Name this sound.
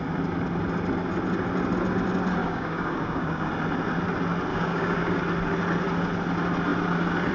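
jet ski engine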